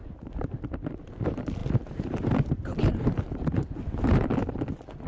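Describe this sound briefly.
A person running through dry brush and dead grass on wet, cut-over ground: heavy, uneven footfalls crunching and thudding, mixed with knocks from the jostled camera.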